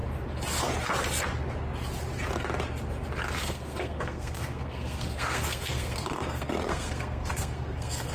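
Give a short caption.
Hardcover picture book being opened and its pages turned: a series of short, faint paper rustles and flips over a steady low hum.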